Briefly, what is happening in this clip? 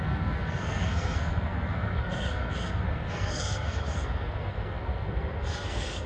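Long container train behind a Traxx AC2 electric locomotive, receding into the distance as a low, steady rumble.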